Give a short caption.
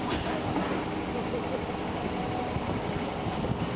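Diesel engine of a mobile crane running steadily while it holds a heavy load on the hook.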